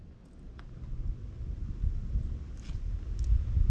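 Wind buffeting the microphone, a low rumble that grows louder toward the end, with a few faint ticks.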